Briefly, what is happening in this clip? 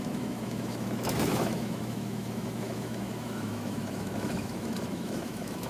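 Rally car's engine heard from inside the cabin while driving on a rough dirt track, its note stepping up and down with the throttle over steady road noise.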